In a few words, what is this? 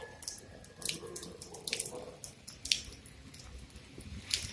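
dripping water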